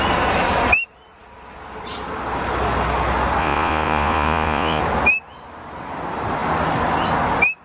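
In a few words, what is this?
parrots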